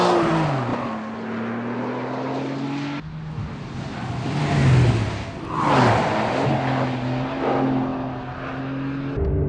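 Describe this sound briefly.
Porsche 911 Carrera GTS's 3.6-litre flat-six engine pulling hard on a race track, its exhaust note rising and falling through gear changes.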